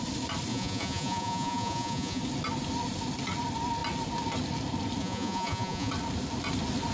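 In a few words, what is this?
stir-frying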